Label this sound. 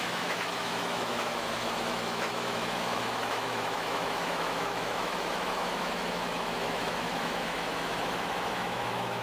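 truck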